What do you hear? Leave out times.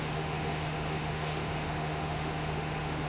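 Steady machine hum with a strong low tone and a few fainter higher tones, unchanging throughout.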